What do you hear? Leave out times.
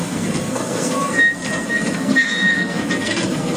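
Small narrow-gauge steam locomotive hauling passenger carriages slowly past.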